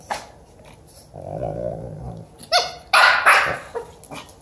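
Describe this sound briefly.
Two dogs play-fighting: a low growl.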